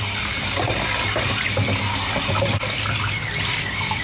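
Water sloshing as a hand lifts salted eggs out of a plastic container of water in a sink to wash them, with a few faint knocks of egg against egg or container.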